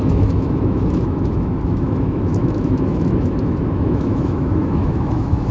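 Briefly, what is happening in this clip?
Steady road and engine noise of a car driving at highway speed, heard from inside the cabin.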